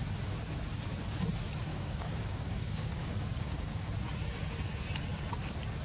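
Steady high-pitched drone of insects chirring, with a low rumbling noise underneath.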